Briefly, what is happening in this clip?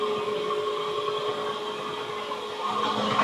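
Seibu 2000 series electric train running, heard from inside the passenger car: a steady electric hum at an even pitch over wheel and rail noise.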